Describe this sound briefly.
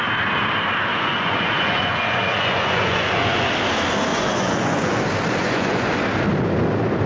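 Airbus A380's four jet engines: a high whine over a roar as the jet comes in on approach.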